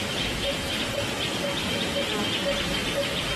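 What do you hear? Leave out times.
Birds calling.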